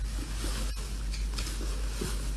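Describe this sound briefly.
Close-up eating sounds of a person biting and chewing a cooked whole octopus, with wet smacking and small clicks throughout, over a steady low hum.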